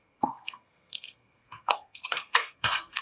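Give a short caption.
Boiled potato chunks being mashed by hand with a potato masher in a metal loaf pan.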